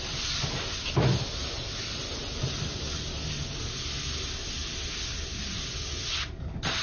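Airbrush spraying paint in a steady hiss while the trigger is held to lay down a thin line of script lettering. The air cuts off for a moment about six and a half seconds in, then the hiss starts again.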